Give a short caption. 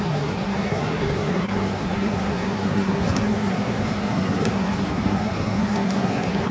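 Steady, loud machinery drone with a low hum.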